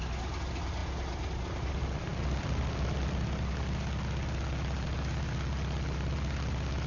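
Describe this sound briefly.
Piston engines of a four-engined propeller flying boat running steadily, a loud low drone under a noisy rush.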